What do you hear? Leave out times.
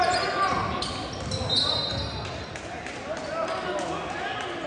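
Basketball bouncing on a hardwood gym floor during play, under the chatter of spectators' voices echoing in a large hall.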